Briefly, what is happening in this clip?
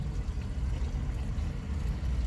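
A Hyundai Santro's petrol engine idling steadily while petrol is poured by hand into the measuring container that feeds it during a fuel-average test.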